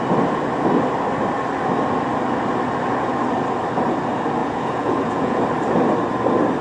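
Train running between stations, heard from inside the carriage: a steady rumble of wheels on rail with a constant low hum, no clear wheel-joint clicks.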